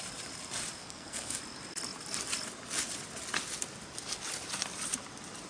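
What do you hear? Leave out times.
Footsteps through dry bamboo leaves and undergrowth: irregular crackling and rustling of dead leaves and twigs underfoot as someone walks barefoot.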